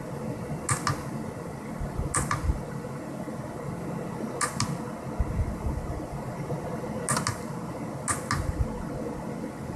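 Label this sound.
pushbutton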